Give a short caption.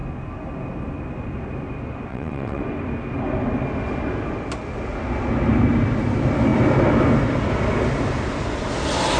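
Boeing 747 jetliner climbing out after takeoff, its engine rumble swelling steadily louder as it nears, with a high whine that slowly falls in pitch.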